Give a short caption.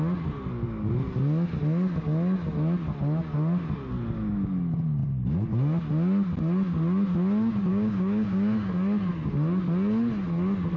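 Polaris mountain snowmobile engine revving up and down again and again as the throttle is worked through deep powder.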